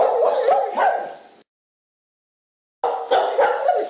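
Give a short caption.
Dog-like barking and yapping in several short bouts, broken by a moment of dead silence.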